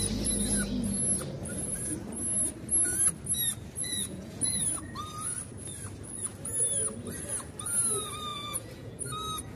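Puppy whining: a run of short, high-pitched whines, about two a second, many of them falling in pitch.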